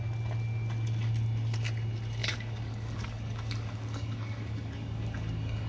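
A dog chewing a raw mackerel head: scattered wet crunches and clicks of bone, the sharpest about two seconds in, over a steady low hum.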